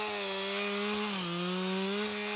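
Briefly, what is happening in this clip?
Two-stroke chainsaw cutting through a log at full throttle in three long cuts, its pitch dipping and wavering as the chain loads up in the wood. Between cuts it drops back to idle.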